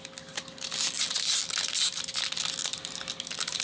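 Foil wrapper of a 2021 Topps Chrome baseball card pack crinkling and tearing as it is handled and ripped open, starting about a second in after a few light taps.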